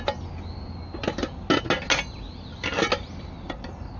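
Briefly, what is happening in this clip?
Thin wire bail handle of an aluminium army mess kit (battle hangou) clinking against the pot's lugs and body as the pot is lifted and swung by it, about six sharp metallic clinks spread irregularly.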